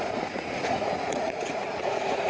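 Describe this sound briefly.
Spirit box sweeping through radio frequencies: a steady hiss of radio static, broken by a few short clicks.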